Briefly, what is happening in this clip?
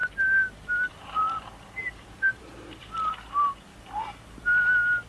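A person whistling a tune: a string of short, clear notes stepping up and down in pitch.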